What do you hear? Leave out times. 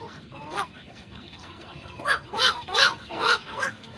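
Egrets calling at the nest.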